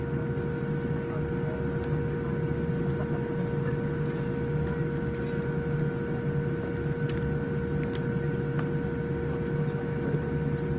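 Steady cabin noise inside a Boeing 787-10 airliner: a low rumble with a constant hum and a fainter, higher whine above it, and a few light clicks.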